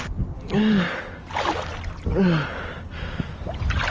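A man's short voiced grunts and gasps of effort, several in a row, between hissing breaths, over a low wind rumble on the microphone.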